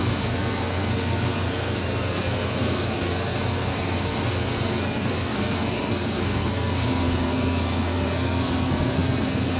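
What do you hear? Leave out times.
Steady drone of offshore drilling-rig machinery: a strong low hum with several held tones over a constant noisy wash.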